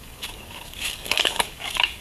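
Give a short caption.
Bearded pig foraging in dry leaf litter close to the microphone: irregular rustling and crunching of leaves.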